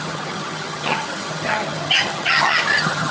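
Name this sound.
dog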